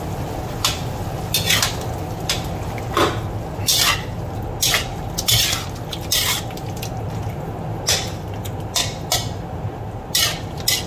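Slotted metal spatula scraping and clinking against a stainless steel wok while stirring a wet ground beef and tomato mixture. The sharp, irregular clinks and scrapes come about once or twice a second.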